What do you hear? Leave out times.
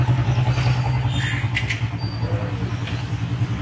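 Steady low drone of a running engine, with scattered faint voices and clatter over it.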